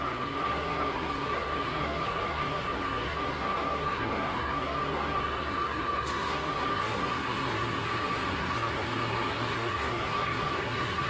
haan, marktpassage, tiefgarage - haan, marktpassage, tiefgarage, lüftung
lüftungsgebläse in der tiefgarage
soundmap nrw:
social ambiences, topographic fieldrecordings